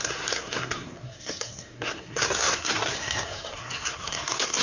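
Plastic instant-noodle packet crinkling and rustling in the hands in repeated bursts as it is shaken out over a bowl.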